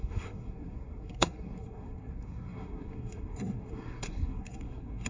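A few sharp clicks from a handheld flashlight being handled against a bicycle handlebar: one about one and a half seconds in, and two close together near the end, over a low steady hiss. A short falling creak comes about three and a half seconds in.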